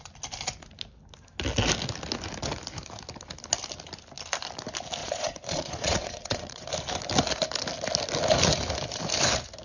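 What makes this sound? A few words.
plastic bag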